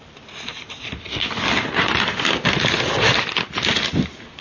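Pages of a printed paper booklet being turned by hand, with paper crinkling and rustling and many quick crackles. It starts about half a second in and dies away near the end.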